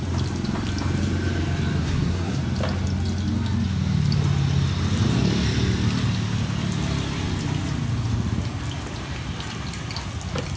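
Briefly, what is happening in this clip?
Scattered sharp clicks of a knife and spoon against a bowl and utensils during food preparation, over a steady low hum.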